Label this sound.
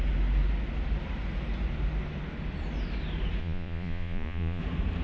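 rumble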